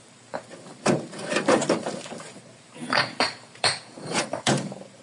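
Concrete brick pavers clinking and knocking against each other as they are picked out of a loaded wheelbarrow by hand, a string of sharp knocks at irregular intervals.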